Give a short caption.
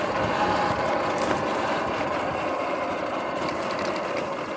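Electric dirt bike's motor and drivetrain whining at a steady pitch while riding over a grassy dirt trail, with tyre and trail noise underneath.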